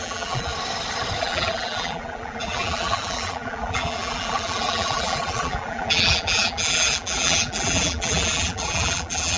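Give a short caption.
Turning chisel cutting into a spinning cedar blank on a wood lathe: a rough scraping hiss of shavings being cut. It comes in runs of short strokes with brief breaks, and in a few longer, steadier passes.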